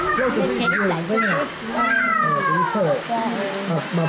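Several people talking at once, a child's voice among them; a high voice slides down in pitch about halfway through.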